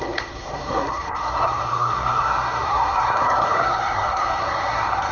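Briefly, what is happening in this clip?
A few handling clicks.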